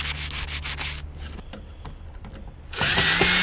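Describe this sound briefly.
Quick back-and-forth scuffing strokes of a scouring pad on a painted aluminium boat deck.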